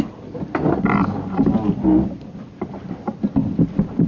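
Microphone on a lectern stand being handled and adjusted, picked up through the mic itself: a string of short knocks and rubbing thumps in the second half, after some muffled, off-mic talk.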